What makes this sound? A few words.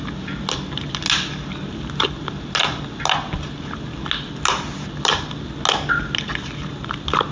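slime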